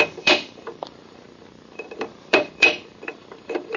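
Soft-faced mallet tapping on the spindle assembly of a Wards Logan lathe headstock to drive the spindle out: sharp knocks with a brief metallic ring, two quick pairs of blows a little over two seconds apart, then a few lighter taps.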